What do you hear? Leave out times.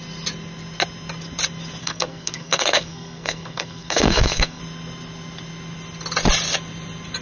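Scrap steel parts clinking and clattering as they are handled on a metal workbench.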